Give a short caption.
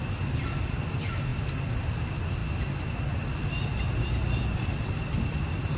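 Steady outdoor background: a constant low rumble with a steady high-pitched drone over it and a few faint chirps.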